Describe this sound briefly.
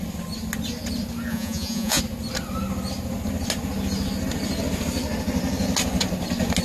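Sharp plastic clicks as the case of a StarTimes TV remote is pried open with a small tool and its snap clips let go. There are about eight clicks in all.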